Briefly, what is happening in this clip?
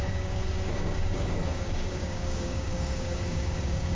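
Inside a LiAZ-5292.22 city bus under way.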